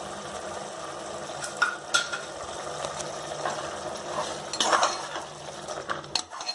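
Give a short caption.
Metal slotted ladle stirring paneer cubes into masala gravy in a pressure cooker pot over a low, steady sizzle.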